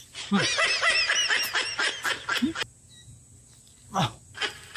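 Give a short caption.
Two bursts of high, warbling, laugh-like cries.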